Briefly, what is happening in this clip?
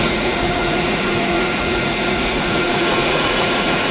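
Belt grinder with a small-wheel attachment running while a folding-knife handle assembly of titanium liners and canvas Micarta scale is pressed against the belt to grind the edges flush; the grinding swells and eases as the piece is worked over the wheel.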